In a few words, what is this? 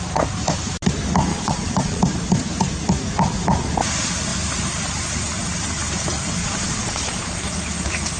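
mortar and pestle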